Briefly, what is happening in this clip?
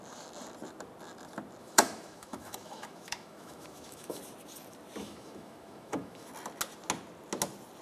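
Plastic push-type bumper retainer clips being pried out with a trim tool: a series of sharp clicks and snaps at irregular intervals, with small handling rattles in between.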